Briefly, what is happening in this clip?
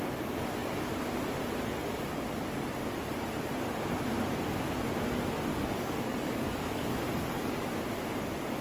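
Steady rush of a ship's foaming wake churning behind the stern.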